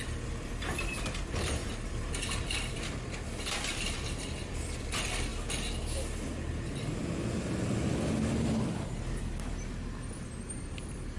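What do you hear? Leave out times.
Garbage truck's engine running a short way off, with scattered clanks and knocks.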